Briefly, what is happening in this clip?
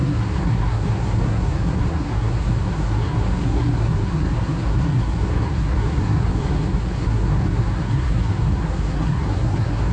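Induced-draft gas furnace with NOx rods running steadily in its first minute of firing: the inducer fan and burner flames give an even, mostly low-pitched noise.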